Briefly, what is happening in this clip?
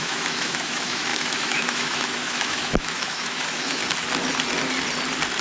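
Steady rain pattering on leaves.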